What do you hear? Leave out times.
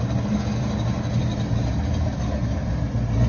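Car engines revving hard and accelerating away one after another, each rev a sharp rise in pitch, with a cluster of rapid revs early on and single blips later, over steady engine rumble.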